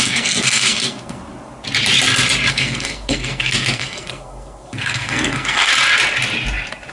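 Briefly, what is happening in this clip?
Majorette die-cast metal toy cars being pushed and rolled by hand across a wooden tabletop.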